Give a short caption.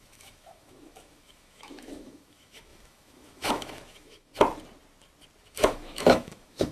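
Wood chisel paring solid wood to trim a joint to the line.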